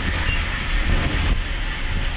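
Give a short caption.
Cab sounds of Santa Fe 3751, a 4-8-4 steam locomotive, on the move: a steady hiss of steam over the low rumble of running gear and wheels on rail.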